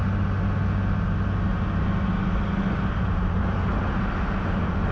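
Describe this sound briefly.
The first-gen Cummins 5.9 L 12-valve turbo diesel inline-six of a 1991 Dodge Ram 250 running steadily as the truck is driven.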